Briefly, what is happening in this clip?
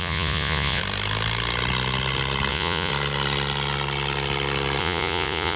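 Diesel tractor engines straining at full throttle in a tug-of-war pull, with an Eicher 557 pulling hard enough to lift its front wheels.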